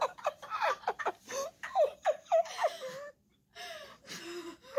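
A person laughing in short repeated bursts, pausing briefly about three seconds in.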